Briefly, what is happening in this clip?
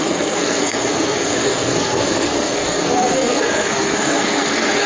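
Steady, even fan hiss from the laser marking setup, with no distinct marking or motor sound standing out.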